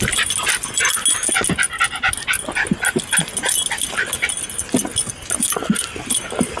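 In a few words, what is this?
dog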